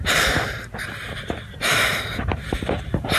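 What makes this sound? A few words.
breathing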